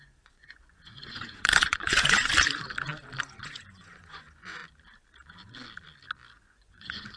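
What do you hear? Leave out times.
Water rushing and bubbling over an underwater camera, with scattered sharp clicks and a faint low hum underneath.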